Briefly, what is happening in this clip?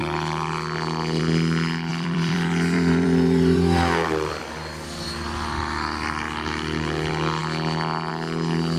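Radio-controlled model helicopter in flight: a continuous engine-and-rotor drone whose pitch rises and falls as it manoeuvres, dipping briefly in level a few times.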